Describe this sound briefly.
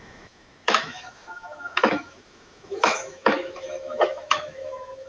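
Computer mouse clicking: about a dozen short, sharp clicks at irregular intervals, some in quick pairs.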